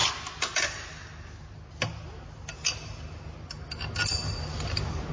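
Scattered light metallic clicks and clinks of hand tools and a bolt being handled during work in the engine bay. The loudest is a short ringing clink about three and a half seconds in, over a faint low hum.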